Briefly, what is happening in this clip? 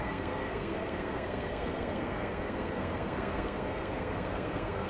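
Steady roar of a fertilizer plant's machinery, with a faint high whine over it.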